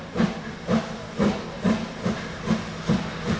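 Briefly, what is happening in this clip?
Narrow-gauge 2-10-2T steam tank locomotive 99 7245-6 starting away with its train.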